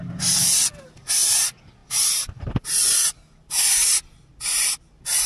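Sprayer hissing in about eight short bursts of roughly half a second each, spraying into a hole.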